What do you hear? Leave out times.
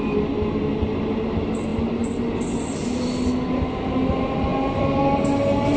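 Conventional EMU local train running past at close range: the electric traction motors whine with a slowly rising pitch as the train gathers speed over a constant rumble of wheels on rails.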